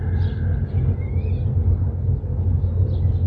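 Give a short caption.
Wild birds chirping and calling, with a few short gliding calls among the chirps, over a steady low hum.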